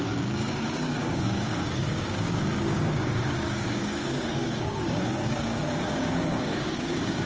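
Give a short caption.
Several demolition derby cars' engines running at once, revving up and down in a loud, continuous din.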